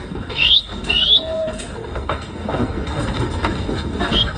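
Sheep shuffling and jostling on a wooden slatted yard floor. Short high chirps that rise in pitch stand out over it: two about a second in and another near the end.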